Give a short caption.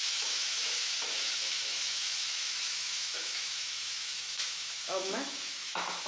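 Paneer chilli with onion, capsicum and green chillies sizzling in a non-stick frying pan over a gas flame as it is stirred with a wooden spatula.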